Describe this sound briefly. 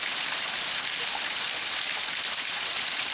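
Pouring rain falling steadily, a constant hiss with scattered sharper drop ticks.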